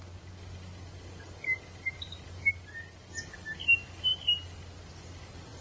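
An unidentified wild bird whistling a quick run of about ten short, clear notes, some rising and some falling in pitch, from a little under two seconds in to about four and a half seconds in, over a steady low hum.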